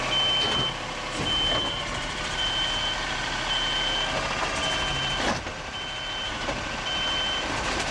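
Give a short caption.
DaDee Scorpion automated side-loader on a Peterbilt 320 garbage truck working a cart: diesel engine running, hydraulics whining up and down as the arm grips, lifts and dumps it.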